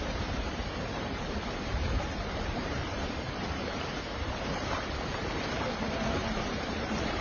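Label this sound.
rain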